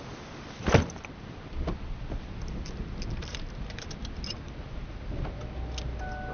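A car door slams shut about half a second in, and the rain's hiss drops away after it. Then come a jangle of keys and small clicks as the driver handles the key at the dash. A steady high tone comes in near the end.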